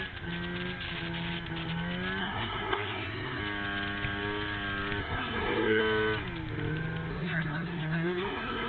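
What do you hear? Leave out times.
Arctic Cat M8 snowmobile's two-stroke twin engine under throttle, its pitch holding and dipping through turns.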